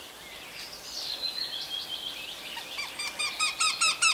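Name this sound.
bird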